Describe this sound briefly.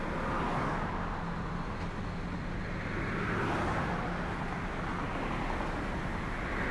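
Car driving in traffic.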